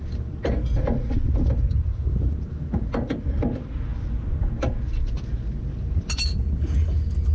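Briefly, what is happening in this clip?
Hand tools working on a coolant filter head's metal fittings: irregular metallic clicks and clinks of an open-end wrench and a ratchet, over a steady low rumble.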